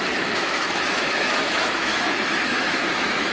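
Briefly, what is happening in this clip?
Container wagons of a long freight train rolling past close by: a steady rumble and rattle of steel wheels on the rails, with wheelsets clicking over rail joints and a thin, high wheel squeal above.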